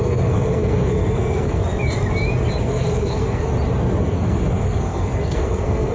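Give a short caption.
Many bees buzzing around an insect hotel in a steady drone, with short high chirps scattered through.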